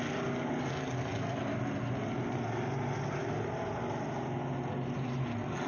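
Stock car engines running at racing speed around a paved short oval: a loud, steady engine note that rises and falls slightly as the cars circle the track.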